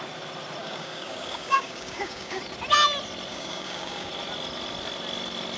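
A small moped engine running as the moped rides up close, its low steady note coming in about halfway through. Brief voices call out over it, the loudest a short, sharp cry about three seconds in.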